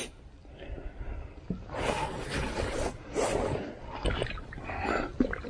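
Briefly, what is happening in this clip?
A man's heavy breaths and huffs in short irregular bursts.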